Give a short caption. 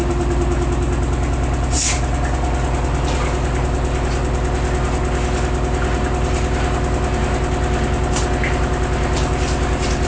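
LG direct-drive front-loading washing machine running a wash.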